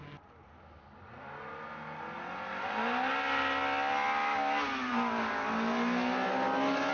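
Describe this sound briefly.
Race-prepared sprint cars' engines at full throttle, the pitch climbing through several gear changes.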